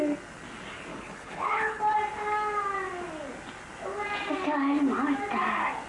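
A young baby vocalizing: one long, high call about one and a half seconds in whose pitch slides down at the end, then shorter babbling voice sounds near the end.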